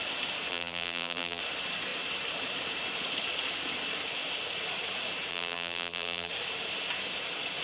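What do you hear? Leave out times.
Steady rush and trickle of water flowing through fish-hatchery egg jars and spilling over into the fry tank. A faint, steady high-pitched tone runs under the water.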